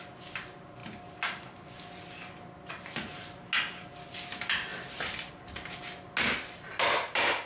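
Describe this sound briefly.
Wooden rolling pin pushed and pulled over a hot dog on a parchment-lined metal baking sheet, rubbing and knocking.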